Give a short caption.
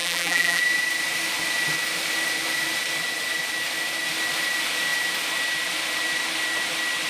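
KCL industrial vacuum cleaner running steadily, its corrugated hose sucking up compost from a wheelbarrow: a constant rush of air with a steady high whine over it.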